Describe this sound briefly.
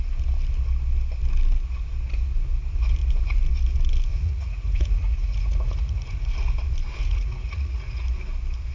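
Off-road 4x4 driving slowly over a rough trail: a low engine and drivetrain rumble that swells and eases, with scattered knocks and rattles.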